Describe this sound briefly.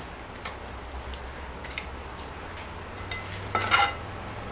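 Light scattered clicks of firewood sticks being pushed into a wood-fired stove.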